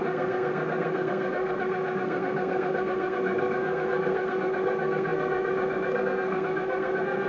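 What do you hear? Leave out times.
Small electric motor driving a heavy flanged steel flywheel wheel, running at a steady speed: an even whirring hum with one strong steady tone and several higher overtones.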